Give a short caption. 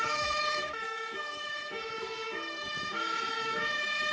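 Two-tone siren of a Magirus aerial ladder fire engine, switching back and forth between a high and a low note.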